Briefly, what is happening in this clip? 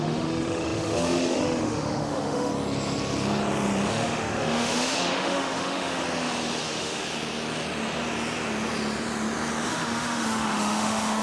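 Pro Stock pulling tractor's turbocharged diesel engine running at full power under the load of the weight sled, holding a steady high pitch.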